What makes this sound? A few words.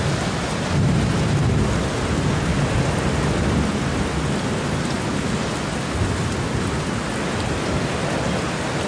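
thunderstorm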